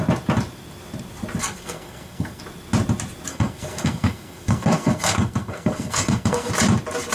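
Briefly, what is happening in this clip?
Irregular clicks, knocks and scrapes of plastic and metal as a tight-fitting part is pushed and wiggled into the drive area of a Dell Inspiron 3650 desktop's steel case.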